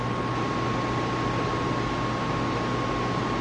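Steady background hiss with a faint constant high tone and a low hum: the recording's own noise floor, with no other event.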